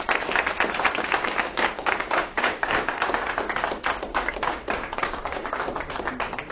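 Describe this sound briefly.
Audience applauding after a talk.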